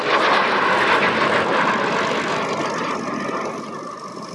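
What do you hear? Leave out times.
De Havilland Venom jet fighter's single turbojet engine as the aircraft flies past.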